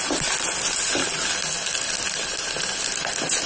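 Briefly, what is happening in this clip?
Chopped onion and garlic sizzling as they fry in hot oil in a stainless steel pot. A wooden spatula stirs them, and there are scattered light clicks.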